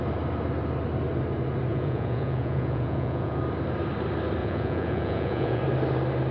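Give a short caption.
Diesel locomotives of a coal train working steadily, a low engine drone with thin whining tones above it from the GE unit.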